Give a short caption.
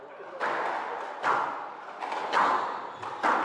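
A squash rally.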